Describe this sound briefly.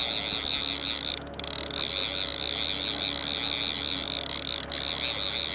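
Fishing reel being cranked steadily, a high whirring ratchet, as a hooked king salmon is reeled toward the boat.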